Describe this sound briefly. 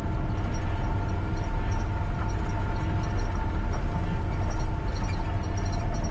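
Engine and tyre noise heard from inside a bus cruising along a concrete highway: a steady low rumble with a faint steady whine over it.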